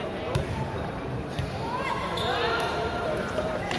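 Volleyball rally in an echoing indoor sports hall: a few sharp ball strikes, about half a second in, near the middle and near the end, over a continuous murmur of crowd and players' voices.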